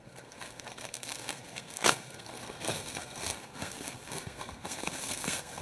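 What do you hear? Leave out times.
Bubble wrap handled and unwrapped by hand: irregular crinkling and rustling of plastic.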